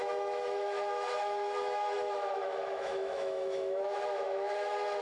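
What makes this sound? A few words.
steam locomotive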